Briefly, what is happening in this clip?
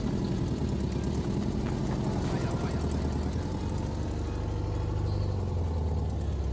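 1958 Volkswagen Beetle's air-cooled flat-four engine running at idle, its note rising and falling with light revs several times.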